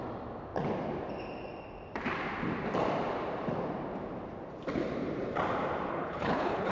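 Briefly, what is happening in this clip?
Hardball handball rally.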